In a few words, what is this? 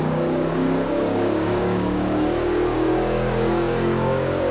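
V8 engine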